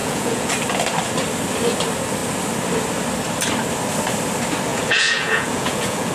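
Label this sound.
cooking pot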